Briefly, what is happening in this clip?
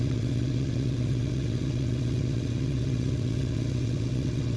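Tige Switch I wake boat's inboard engine running at a steady drone under load, pulling a wakesurfer at about 10 mph with 700 lbs of ballast aboard.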